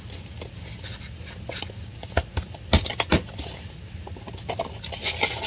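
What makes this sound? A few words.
cornstarch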